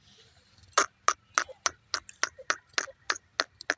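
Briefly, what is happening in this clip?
Grey francolin calling.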